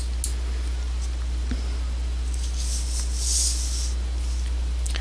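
Low room tone: a steady low electrical hum with faint hiss, and a couple of faint clicks in the first half-second.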